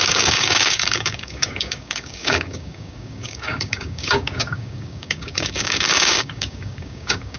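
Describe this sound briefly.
Bursts of rustling and crinkling.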